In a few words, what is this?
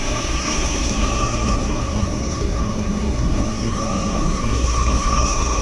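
freight train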